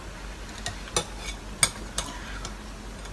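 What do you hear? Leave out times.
A metal spoon clinking lightly against a ceramic soup bowl while eating: a scattered run of faint, short clicks.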